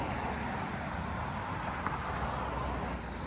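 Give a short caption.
Road traffic passing close by.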